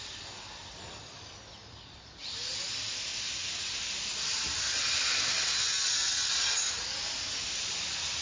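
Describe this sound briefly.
Wind rushing through the leaves of the park's trees, a steady hiss that swells and fades with the gusts.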